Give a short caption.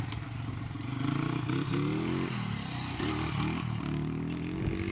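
Pit bike engine revving hard as it pulls away, its pitch climbing and falling again and again through the gears.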